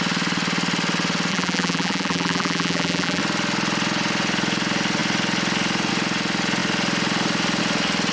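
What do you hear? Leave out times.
W 239 engine running fast and even.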